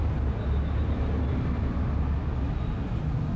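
Steady rumble of city street traffic, with buses and motorbikes running along a wet road.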